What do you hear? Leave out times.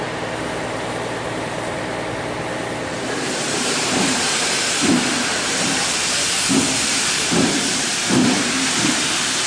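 Steam locomotive No.85 Merlin, a three-cylinder compound 4-4-0, pulling away with its train.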